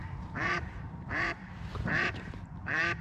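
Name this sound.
duck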